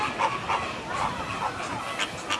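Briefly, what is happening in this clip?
A flock of flamingos honking and gabbling, many short calls overlapping one another.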